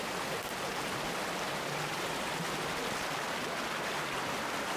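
Shallow river rushing over rocks in a riffle, a steady even noise of running water, with a couple of faint clicks about a second in and near the middle.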